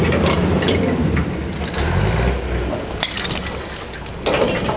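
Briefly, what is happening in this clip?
Manitowoc 4600 dragline at work: the machine's engine runs steadily under load while the bucket's drag chains clank and rock knocks and scrapes against the steel bucket in several bursts.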